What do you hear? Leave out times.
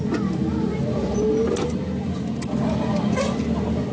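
A handful of small sharp clicks and taps from a screwdriver tester working the screw terminals of plastic modular switches while wires are tightened in them.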